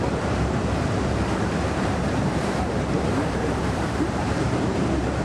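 Steady roar of Niagara's American Falls, close up, from water crashing onto the rocks at its base, with wind buffeting the microphone.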